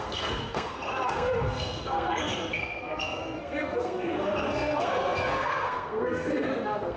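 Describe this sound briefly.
Badminton doubles rally on an indoor wooden court: repeated sharp racket strikes on the shuttlecock and short high squeaks of court shoes on the floor, echoing in a large hall, with voices in the background.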